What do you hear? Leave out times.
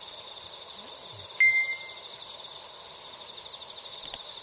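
Steady evening outdoor ambience, a continuous chorus of insects, with a few short high notes.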